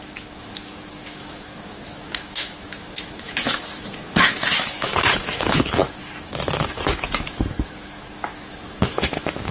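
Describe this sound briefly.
Foil and plastic wrappers of chocolate surprise eggs being torn open and crinkled in two spells, with scattered sharp clicks and snaps in between.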